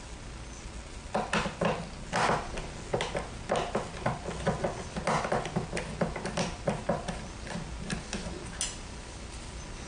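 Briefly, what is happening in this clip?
Hand screwdriver turning out the screws that hold a woofer's metal frame in a wooden speaker cabinet.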